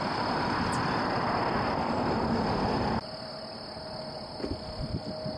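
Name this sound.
aircraft engine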